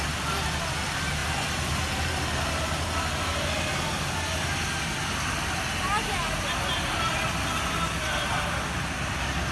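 A steady low rumble of road vehicles, with scattered voices of people talking in the background.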